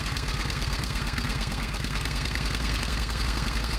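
The 1916 Traub motorcycle's hand-built 76 cubic inch side-valve twin-cam V-twin running steadily on its stand, with an even, low pulsing exhaust beat.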